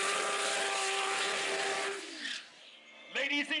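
Drag car's engine held at steady high revs while the rear tyres spin in a smoky burnout, with a loud hiss of tyre noise over it; a little over two seconds in the revs drop away and the engine falls quiet.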